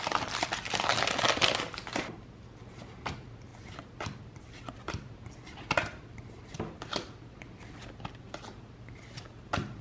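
Foil Pokémon card booster pack crinkling as it is opened and the cards pulled out, for about the first two seconds. Then a string of short card snaps and flicks as the cards are slid from the front to the back of the stack one at a time.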